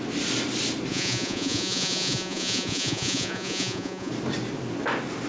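A whiteboard being wiped clean with quick back-and-forth strokes, a run of dry rubbing swishes. Near the end come two short knocks.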